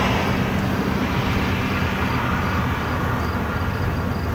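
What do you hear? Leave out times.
Honeybees buzzing over an open hive, a steady low hum.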